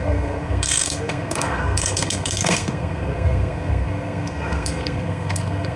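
Golden Fish WP51X saltwater spinning reel being turned over in the hands: scattered mechanical clicks and clacks from its parts, with the sharpest click just before two and a half seconds in.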